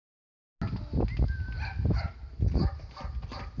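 Horse's hooves thudding on grass and earth in irregular heavy beats, starting just under a second in.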